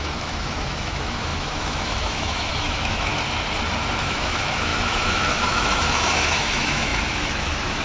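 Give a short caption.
Model trains running on a layout.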